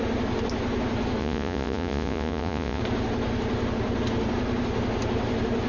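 High-efficiency top-loading washing machine with an agitator, running a long spin cycle: a steady hum over a low rumble.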